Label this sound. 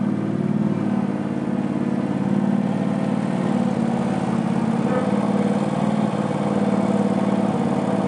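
truck engine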